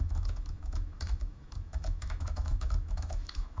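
Typing on a computer keyboard: a run of quick, irregular key clicks with a brief pause about one and a half seconds in, over a low steady hum.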